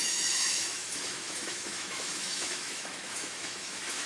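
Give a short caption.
Loaded coke hopper cars of a heavy freight train rolling past with a steady rumble of steel wheels on rail, and high, ringing wheel squeals that swell and fade several times.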